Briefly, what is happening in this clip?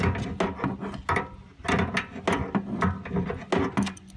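Crescent wrench clinking and scraping against the gas-line nut at an RV furnace's gas valve.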